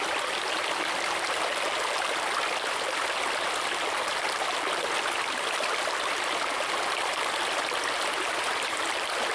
種瓜坑溪, 埔里鎮成功里 - Stream sound
Brook, Stream sound
Zoom H2n MS+XY
Nantou County, Taiwan